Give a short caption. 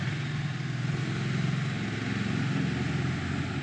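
Street traffic.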